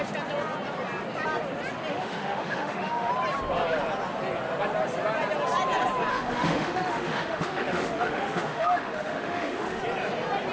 ambience mid crowd ext sant celoni
ambience, celoni, crowd, ext, mid, people, sant